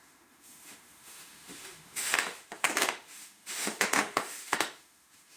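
Bubble wrap being trampled by a horse's hooves: clusters of sharp pops with crinkling plastic, starting about one and a half seconds in and stopping about a second before the end.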